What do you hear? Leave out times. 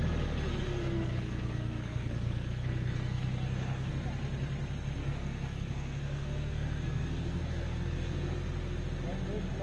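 Engine of a small tractor with a front loader bucket running as it works, its note dropping and climbing several times as it is throttled up and down under load.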